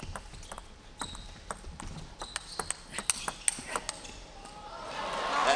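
Table tennis rally: the plastic ball clicking sharply off bats and table about a dozen times over four seconds. As the point ends, voices rise in shouting and cheering and become the loudest sound.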